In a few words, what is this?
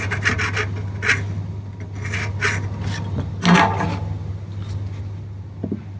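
soldering iron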